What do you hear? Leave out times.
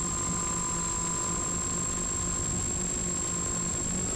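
The twin electric motors and propellers of a Multiplex Twinstar 2 model plane droning in flight, over wind rush.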